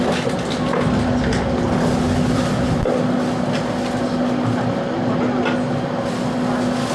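Inside a 485 series train car creeping along a station platform as it pulls in: a steady hum from the car with scattered knocks and clicks from the running gear and body, the sharpest about two and a half seconds in.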